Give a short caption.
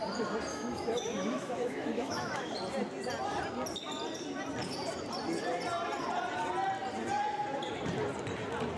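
Indoor football being played in a large, echoing sports hall: the ball being kicked and bouncing on the hall floor, short high squeaks of shoes on the court, and voices calling throughout.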